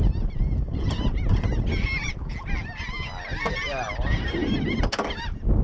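Gulls calling over the boat, many short overlapping squawking cries, over a steady low rumble.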